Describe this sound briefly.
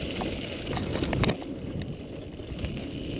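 Mountain bike running fast down a dirt trail, heard from a chest-mounted action camera: a steady rumble of tyres over dirt and rocks mixed with wind, with a few sharp knocks and rattles from the bike over bumps.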